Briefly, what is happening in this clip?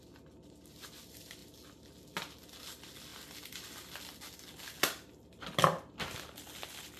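Plastic bubble wrap crinkling as it is cut with scissors and pulled off a beer can.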